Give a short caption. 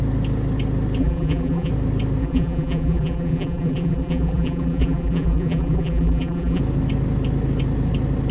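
Steady low hum of an idling vehicle engine.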